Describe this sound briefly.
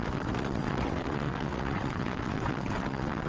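Wind buffeting the microphone of a camera riding along with moving motorcycles, over the running of their engines, loud and steady throughout.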